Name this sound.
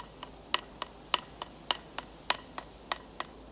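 antler clapper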